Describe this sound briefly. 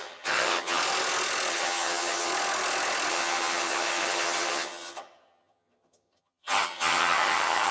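Milwaukee cordless impact wrench running on the 15/16 nuts of a trailer's Torflex axle mounting bolts, removing the hardware. It runs in runs.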